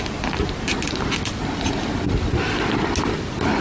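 Light plastic clicks and taps as a small plastic figure's head is pressed onto its neck peg and the figure is handled. Two soft knocks come about two and three and a half seconds in.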